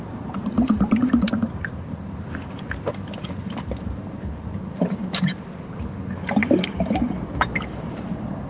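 A person drinking in gulps, with liquid sounds, small clicks of the container and swallows. There are louder bursts about a second in and again about six and a half seconds in.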